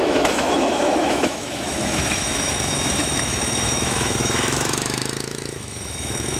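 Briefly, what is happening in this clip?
Vietnam Railways passenger coaches rolling past close by, their wheels clattering and clicking on the track.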